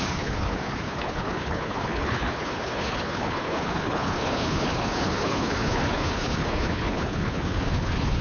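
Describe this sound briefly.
Heavy ocean surf breaking and washing against a rocky shore in a steady rushing roar that swells and eases, with wind buffeting the microphone.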